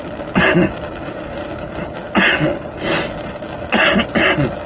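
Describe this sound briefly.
A man coughing hard in repeated fits after smoking cannabis wax concentrate.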